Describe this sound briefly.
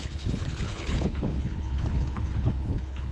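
Blocklaying work on site: scattered knocks, taps and scrapes of steel trowels and mortar on dense concrete blocks as they are bedded and levelled. Underneath is a steady low rumble with a faint hum.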